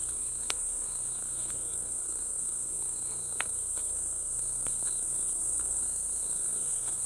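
Steady high-pitched insect chorus like crickets, with a few short bird chirps and several sharp clicks, the clearest about three seconds in.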